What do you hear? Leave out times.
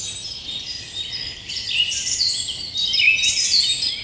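Several songbirds singing and calling at once.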